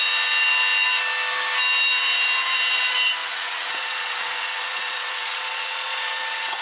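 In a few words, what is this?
CNC router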